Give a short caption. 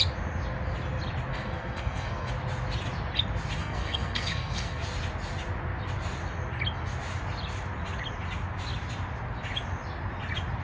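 Backyard birds chirping with short, scattered calls over a steady low rumble.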